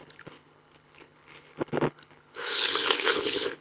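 Blue swimming crab shell being bitten and cracked apart. A few faint clicks come first, then a loud crunching crackle that lasts about a second, beginning a little past halfway.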